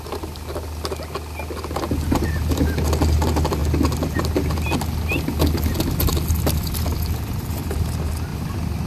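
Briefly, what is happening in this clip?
Mallards and their ducklings feeding on seed scattered across wooden boards: bills clicking and pecking.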